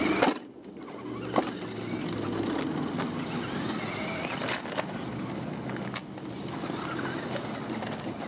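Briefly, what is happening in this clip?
RC buggy driving on pavement, motor whining and tyres rolling.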